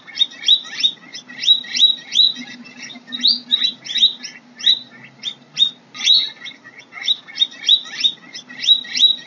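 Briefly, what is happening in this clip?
Guinea pig squeaking.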